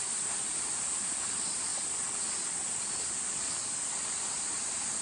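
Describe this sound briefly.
Steady high-pitched drone of a summer cicada chorus, with a fainter pulsing call coming and going above it.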